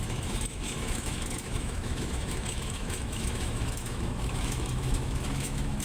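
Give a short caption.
A metal wire shopping cart rolling over asphalt, its wheels and frame giving a steady rumbling rattle with many small clinks.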